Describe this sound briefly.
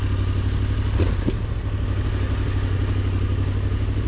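Yamaha Ténéré 700's 689 cc parallel-twin engine running steadily at an even speed.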